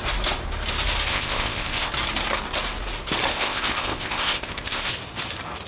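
Aluminium foil crinkling and rustling as it is folded over a smoked brisket by hand: a dense run of crackles.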